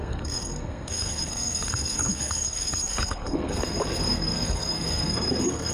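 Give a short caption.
Spinning reel's drag buzzing in long runs as a hooked fish, a northern pike, pulls line off against the bent rod.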